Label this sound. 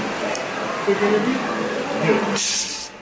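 speech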